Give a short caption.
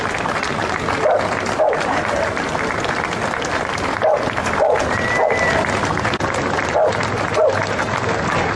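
Crowd lining a street applauding politely as a slow funeral procession of cars passes.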